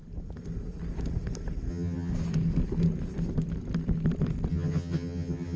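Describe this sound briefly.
Mountain bike descending dirt singletrack at speed: wind on the microphone and the knobby tyres' rumble over the dirt, with frequent clicks and rattles from the bike over bumps.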